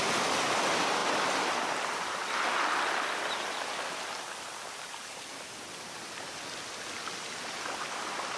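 Surf washing onto a sandy beach: a steady hiss that swells and eases, loudest at the start, with smaller rises about two and a half seconds in and near the end.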